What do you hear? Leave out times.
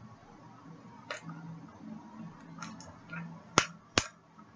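Handling and opening a small box holding a hockey puck, with its packaging.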